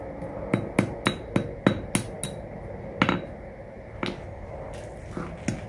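Masonry hammer tapping pieces of bottle glass on an anvil, crushing them into small chips: a string of light, sharp clinks in quick runs with short pauses.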